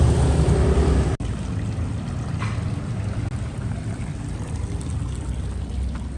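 A passing vehicle's engine rumbles close by and cuts off suddenly about a second in. After that comes a steady rushing background noise with a few faint taps of footsteps on stone steps.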